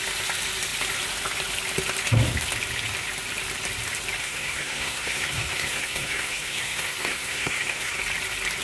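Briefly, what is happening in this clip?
Cut raw chicken sizzling and frying in hot oil in a frying pan: a steady hiss as the water in the meat cooks off. A few knocks against the pan.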